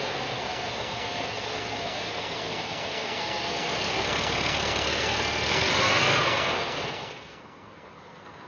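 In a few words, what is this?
car engine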